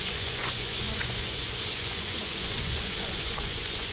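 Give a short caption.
Sliced pork belly sizzling steadily on a hot griddle plate as its fat renders out.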